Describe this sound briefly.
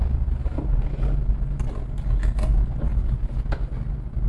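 Electric sewing machine stitching a fabric seam in runs: a short burst.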